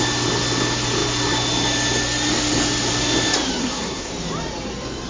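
Build-A-Bear stuffing machine blowing fibre stuffing through its nozzle into a plush toy: a steady blower noise with a whine. It cuts off about three and a half seconds in and winds down with a falling whine.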